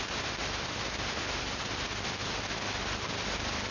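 Steady hiss of an old film soundtrack, with no other sound heard over it.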